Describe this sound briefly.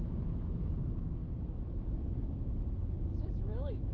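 Steady low road and engine rumble heard from inside a car driving on a highway.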